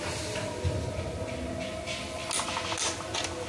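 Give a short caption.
Small plastic toy forks and spoons clicking and tapping as they are set down on plastic toy plates: about a dozen light, irregular clicks.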